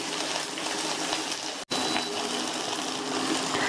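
Shallots and garlic cloves sizzling steadily in hot oil in a stainless steel kadai as they are stirred with a wooden spatula. The sound cuts out for an instant just under two seconds in.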